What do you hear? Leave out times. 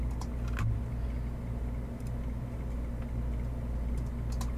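Typing on a computer keyboard.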